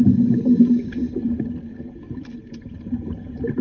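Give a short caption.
Scuba divers breathing through their regulators, heard underwater.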